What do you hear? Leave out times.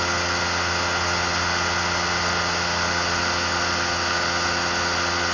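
Amphibious microlight trike's engine and pusher propeller running steadily in level flight, an even drone that does not change in pitch or loudness.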